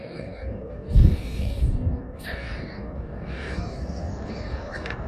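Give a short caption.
Handling noise from a handheld camera being moved outdoors.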